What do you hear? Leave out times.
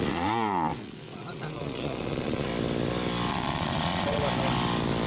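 Zenoah GE2KC two-stroke brush-cutter engine revved in short blips, its pitch rising and falling.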